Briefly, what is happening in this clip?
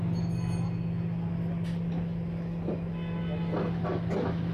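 Dawlance microwave oven running under load, a steady low mains hum from its high-voltage transformer and magnetron, with a few light clicks. It is working normally with no arcing, drawing about 5 amps.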